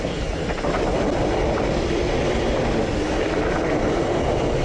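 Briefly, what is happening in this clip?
Mountain bike riding a dirt singletrack trail.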